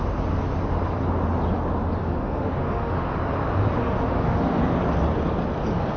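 Steady background noise with a low hum underneath it, in the lecture recording's pause between sentences. Nothing starts or stops.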